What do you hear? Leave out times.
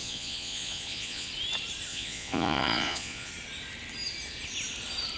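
Songbirds chirping and calling in woodland, many short high notes and glides.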